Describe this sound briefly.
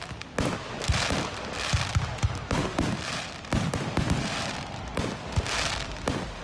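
Aerial fireworks display.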